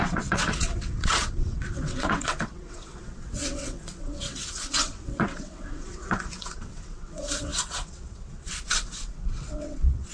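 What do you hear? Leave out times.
Irregular rubbing and scraping, broken by scattered sharp knocks and clicks.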